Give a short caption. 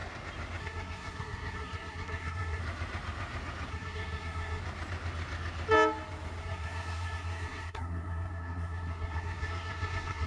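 Twin WDG-class diesel locomotives hauling a freight rake, their engines giving a steady low drone.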